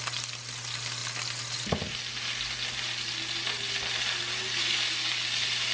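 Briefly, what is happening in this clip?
Boneless chicken thighs sizzling as they fry in hot olive oil in a skillet; the sizzle grows louder in steps as more pieces go into the pan. A few short knocks come through.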